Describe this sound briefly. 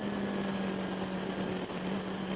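Motorcycle engine heard from a camera mounted on the bike at track speed, with wind rush. The engine note steps and glides up and down as the rider works through the gears.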